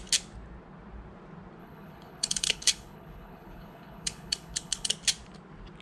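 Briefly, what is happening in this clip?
Hand crimping pliers working a thin electrical wire: sharp metallic clicks and snips in about five short clusters.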